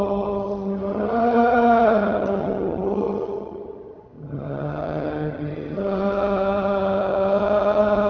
Matriz - Ponta Delgada - Romeiros
The Romeiros (Pilgrims) is a traditional spiritual ritual during lent in the island of São Miguel, Azores. This group arrived at the church Matriz around 1 pm when I was drinking my coffee in a café nearby. I've immediately grabbed my pocket size Tascam DR-05 and started recording them while they were singing at the church door. Then I followed them inside the where they prayed for a few minutes before departing for a long walk to some other part of the island.
Ponta Delgada, Portugal, 13 April, ~11:00